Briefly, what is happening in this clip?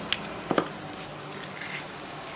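Wet sand-and-cement mortar being pressed and worked by hand into the bottom of a cement vase to patch its missing base: soft squishing and handling, with a few light clicks and knocks.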